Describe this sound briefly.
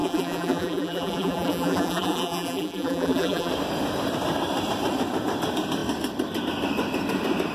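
Freight train cars rolling past at speed: a steady, loud rumble and clatter of steel wheels on the rails, with no break.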